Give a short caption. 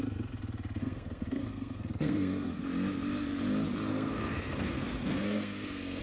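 Honda CRF450 dirt bike's single-cylinder four-stroke engine revving up and dropping back again and again while riding.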